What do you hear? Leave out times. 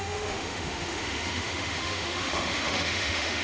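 Chichibu Railway 7500-series electric train pulling away and accelerating. Its motor whine rises steadily in pitch over a low rumble of wheels on rail.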